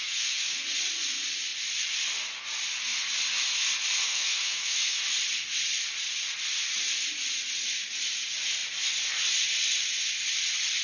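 Sandpaper rubbed by hand over dried wall putty, a scratchy hiss that swells and dips with each stroke: the putty coat is being sanded smooth and level before painting.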